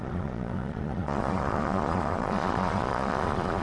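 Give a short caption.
Toyota Hilux V6 pickup driving on a sandy desert track: a steady engine drone with road and tyre noise.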